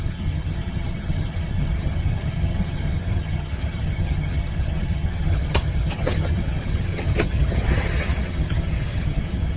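Steady low outdoor rumble, with a few sharp clicks about five and a half to seven and a half seconds in and a brief hiss just after.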